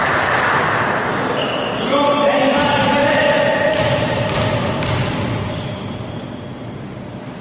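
Players' and spectators' voices echo in a large gym. A basketball bounces on the court floor about four times as the free-throw shooter dribbles before his shot. The hall goes quieter near the end.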